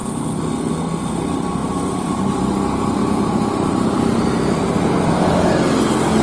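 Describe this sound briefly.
Mixed road traffic driving past: engines of cars, motorcycles, trucks and a bus, with tyre noise, rising and falling gently as vehicles come and go.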